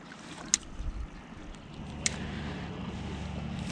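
A distant engine drones steadily and low, building about halfway through and holding. Two sharp clicks come in the first half, about a second and a half apart.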